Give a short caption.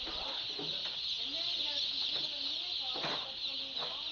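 Dense, continuous peeping of a large flock of baby chicks, hundreds of high calls blending into one steady chorus.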